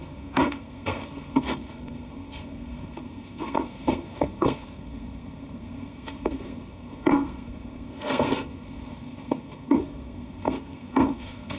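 A smartphone in a case being handled on a wooden tabletop: a series of sharp taps and knocks, the loudest about half a second in and near the end, with a short rustle about two-thirds of the way through.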